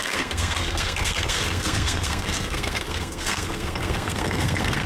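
Plastic bag of mini marshmallows crinkling and rustling as they are shaken out over a baking dish: a rapid run of small crackles, loudest right at the start.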